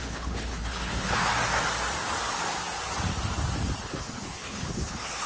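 Skis sliding and scraping over snow, with wind rushing over the moving microphone; the scraping hiss swells about one and a half seconds in.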